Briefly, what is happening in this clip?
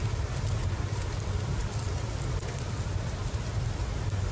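Dwarf hamster nibbling a pumpkin seed.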